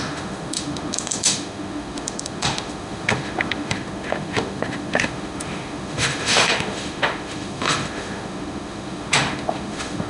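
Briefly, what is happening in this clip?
Plastic LEGO bricks clicking and clattering as loose pieces are picked out of a pile and pressed together by hand: scattered short clicks.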